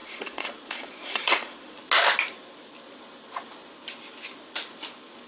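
Makeup items being handled on a table: a run of small clicks, taps and brief scrapes, with a louder clatter about two seconds in.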